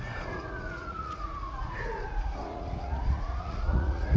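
A siren wailing in slow rise-and-fall sweeps, peaking about every four seconds, over a steady low rumble of wind and tyre noise from the moving bicycle.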